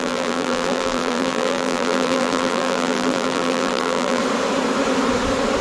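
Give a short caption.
Steady buzzing of many honey bees flying around a hive entrance as a newly caught swarm moves in. Bees are fanning at the entrance, which the beekeeper takes as a sign that the queen is inside.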